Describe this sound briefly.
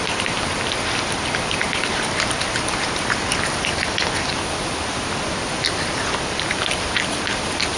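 Ragdoll cat eating crushed kibble softened with hot water from a stainless steel bowl: faint, quick and irregular chewing clicks.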